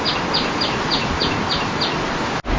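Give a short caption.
Steady rush of a swollen, flooded stream.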